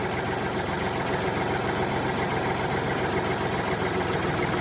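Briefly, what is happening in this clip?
An engine running steadily.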